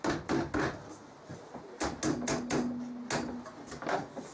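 Hand knocking a black metal Ikea Lerberg trestle leg down into a snug slot between pine bracing strips on a plywood desktop: about ten sharp, irregularly spaced knocks.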